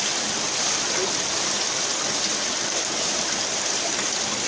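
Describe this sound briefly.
Steady, even rushing of water from a waterfall and its stream.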